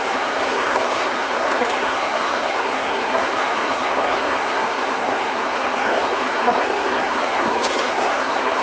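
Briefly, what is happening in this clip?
A small creek running steadily.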